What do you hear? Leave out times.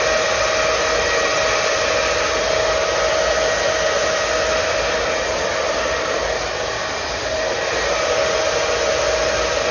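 Hair dryer running steadily, a constant rush of air with a steady hum-like tone, blowing wet acrylic paint across a canvas in a Dutch pour.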